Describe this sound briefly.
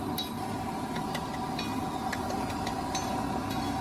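Metal spatulas clinking and scraping against a large flat iron griddle in irregular strokes as chopped boiled eggs are stirred into masala, over a steady background hum.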